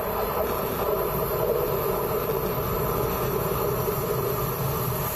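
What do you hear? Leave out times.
An ÖBB Taurus electric locomotive hauling passenger coaches approaches along the line.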